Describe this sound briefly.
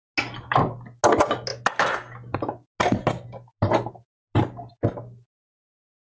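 A series of about a dozen sharp, irregular clicks and knocks from hand tools and a circuit board being handled on a workbench as a soldered-in coin-cell battery is cut free.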